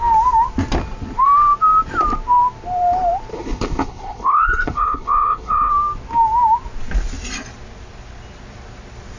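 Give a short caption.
A man whistling a wandering tune of held and sliding notes, broken now and then by sharp knocks and clicks of dishes and kitchen utensils.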